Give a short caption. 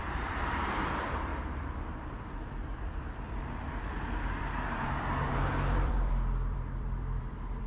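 Street traffic: a low engine rumble throughout.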